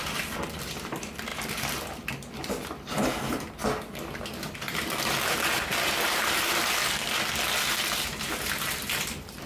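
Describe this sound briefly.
Close-up eating sounds: chewing a bulgogi burger while its paper wrapper and a paper napkin crinkle.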